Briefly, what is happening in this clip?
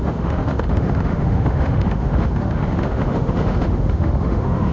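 Wind buffeting the microphone over the steady road noise of a vehicle travelling along a highway at speed, a heavy low rumble and hiss.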